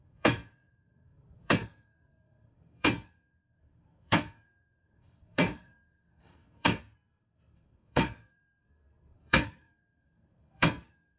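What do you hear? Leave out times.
Sledgehammer blows on a steel knockout pipe, driving the shaft out of a Porsche 944 torque tube.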